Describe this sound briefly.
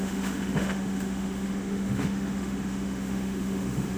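Diesel engine of a Case 580 Super M backhoe loader running at a steady hum while the backhoe arm works. Several sharp knocks are scattered through it as the steel bucket strikes and shifts the concrete culvert pipes.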